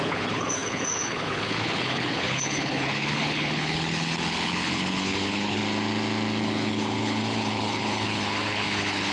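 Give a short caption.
Modified mini pulling tractor's engine under full load pulling a weight-transfer sled.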